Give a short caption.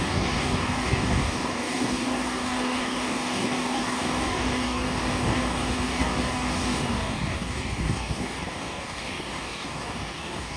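Komatsu PC450LC hydraulic excavator's diesel engine running under load while it dumps broken rock into a steel dump-truck bed.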